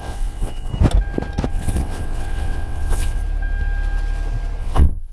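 Low rumble of a moving car heard from inside the cabin, with scattered knocks and rattles. A louder bump about five seconds in, then the rumble cuts off suddenly.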